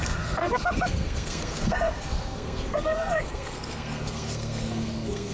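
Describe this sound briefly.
Chickens clucking.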